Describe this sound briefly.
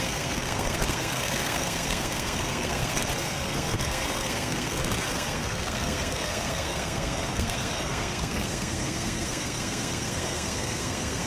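Steady noise of a C-17 Globemaster's four turbofan engines and the slipstream rushing past the open paratroop door, heard inside the cargo hold.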